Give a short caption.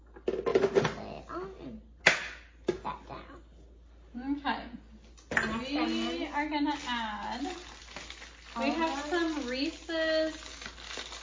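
Voices talking on and off, a child's among them, with clinks and rattles of chocolate chips being tipped from a plastic measuring cup into a stainless steel mixing bowl.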